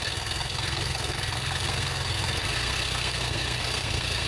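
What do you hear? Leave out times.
Mercruiser 470 3.7-litre four-cylinder sterndrive engine idling steadily, running out of the water on a garden hose.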